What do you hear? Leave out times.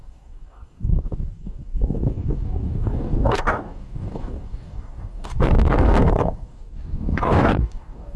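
Wind and rubbing buffeting the microphone of a body-worn action camera as a rope jumper hangs and swings on the rope: a string of irregular loud thumps and gusts.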